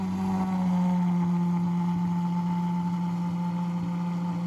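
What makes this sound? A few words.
car engine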